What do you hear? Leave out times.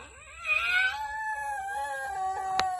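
A male Asian black giant tortoise (Manouria emys phayrei) gives one long drawn-out mating call while mounted on a female.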